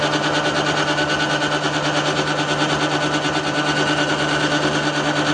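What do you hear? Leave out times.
Metal lathe running, its chuck spinning as it turns a steel chain sprocket: a steady machine whir with a fast, even flutter.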